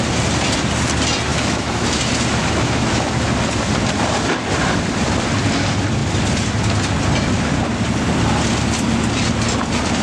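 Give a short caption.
Large demolition excavators' diesel engines running under load as their hydraulic concrete shears crush a concrete bridge deck: a steady engine drone under continuous crackling of breaking concrete and falling rubble, with a few sharper cracks.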